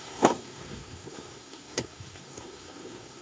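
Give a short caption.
A small folding metal wood stove being unfolded and assembled by hand: a series of sharp metallic clicks and light clanks as panels and parts are snapped together, over a steady background hiss.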